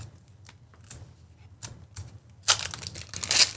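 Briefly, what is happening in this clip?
Trading card pack's foil wrapper being torn open and crinkled.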